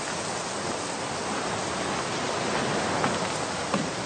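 Steady hiss of outdoor ambience with a few faint taps in the last second.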